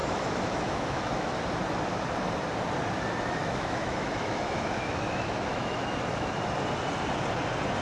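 Bombardier CRJ-700's twin rear-mounted GE CF34 turbofans: a steady rush of jet noise with a thin whine that rises in pitch from about halfway through, as the engines spool up for the takeoff roll.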